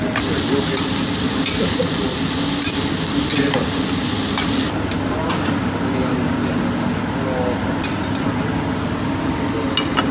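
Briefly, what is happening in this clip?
Beef fried rice sizzling on a steel teppanyaki griddle while metal spatulas rapidly clack, chop and scrape against the plate.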